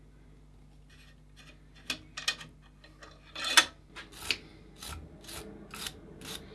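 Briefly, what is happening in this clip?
A brass compression nut on a copper air line being turned by hand at an air compressor's head: short scrapes and clicks of metal on the threads.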